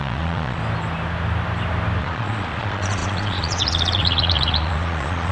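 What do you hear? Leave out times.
Steady low motor drone under outdoor background noise.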